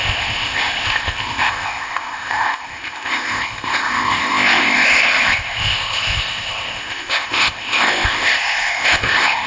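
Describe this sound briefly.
Honda CR125 two-stroke single-cylinder dirt bike engine being ridden hard, its revs climbing and dropping again and again through the gears.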